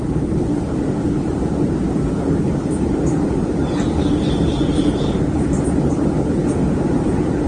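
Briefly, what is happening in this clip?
A 50-inch Casablanca Delta II ceiling fan with four blades, running steadily and giving a low, even whoosh of moving air. Its motor runs on new bearings.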